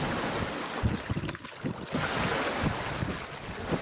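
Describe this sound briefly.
Strong gusty storm wind buffeting the microphone, over small waves washing onto a pebble shore.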